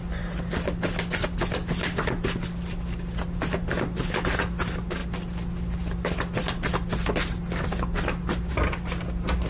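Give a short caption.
Tarot cards being shuffled by hand: a long run of quick, irregular clicks and slaps of the cards, over a faint steady low hum.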